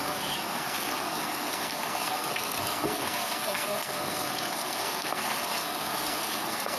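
Steady noise of a plaster mixer running and churning gypsum slurry, with water-like rushing.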